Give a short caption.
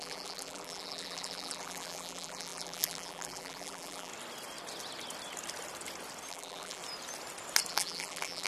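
Outdoor ambience with faint high chirps.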